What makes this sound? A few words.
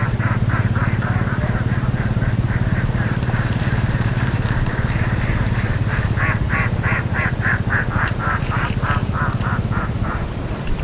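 animal calls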